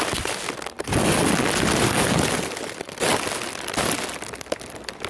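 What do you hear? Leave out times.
Loud rustling and crinkling with small knocks from things being handled close to the microphone.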